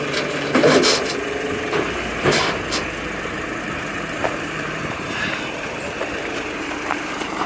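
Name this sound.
tow truck winch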